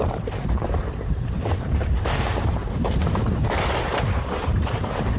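Wind buffeting the microphone: a steady low rumble with a few louder gusts.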